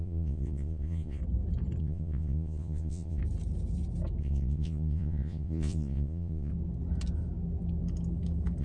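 Close-up chewing of a honey butter chicken biscuit, with scattered small mouth clicks and another bite near the end, over a steady low hum.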